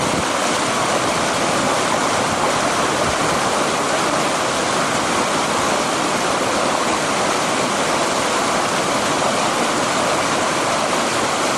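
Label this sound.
river rapids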